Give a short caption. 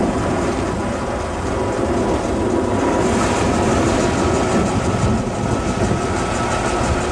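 The six-cylinder engine of a 1907 Rolls-Royce Silver Ghost running as the car drives slowly across grass, with crowd voices around it.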